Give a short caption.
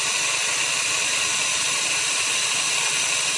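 Steady rushing hiss of gas flow from a FINEPLACER hot gas rework system's nozzle.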